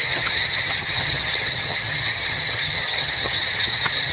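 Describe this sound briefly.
A dense chorus of frogs calling at night, many calls blending into one steady, unbroken high-pitched drone.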